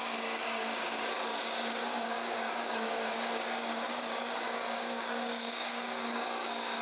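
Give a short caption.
A Chevrolet Silverado pickup's Duramax diesel V8 held at full throttle under heavy load while pulling a truck-pull sled, a loud, steady, unbroken drone.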